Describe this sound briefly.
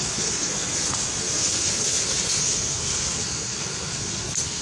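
Steady outdoor background rumble and hiss, with a few faint clicks.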